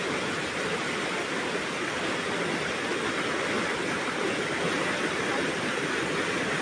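Floodwater from a swollen river rushing steadily through a breach in a geobag embankment, a continuous churning rush of water.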